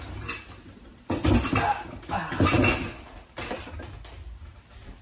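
Metal kitchen utensils clanking and rattling as a whisk is fished out from among them, with two louder bursts of clatter about one and a half and two and a half seconds in.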